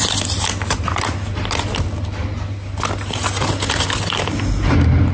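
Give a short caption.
Hands unpacking a Kinder Surprise toy: clicks of the plastic capsule and of small plastic toy parts being handled and fitted together.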